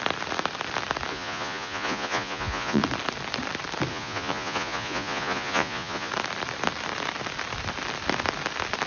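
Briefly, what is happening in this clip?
Steady rain falling, a continuous hiss dotted with the ticks of single drops.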